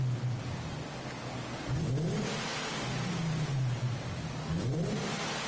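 Infiniti QX50's 3.7-litre VQ37 V6 running with its muffler removed. It idles and is revved in two quick throttle blips, about two seconds in and again near the five-second mark, each rising sharply and falling back to idle.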